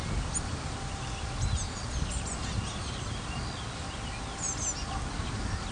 Strzeszyn district, Poznan outskirts - field ambience
recorded on a dirt road around crop fields in the outskirts of Poznan. Mellow morning summer ambience. Some distant reflections of construction works. Flies buzzing by. (sony d50)